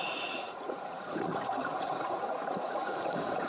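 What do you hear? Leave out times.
Scuba diver breathing through a regulator underwater.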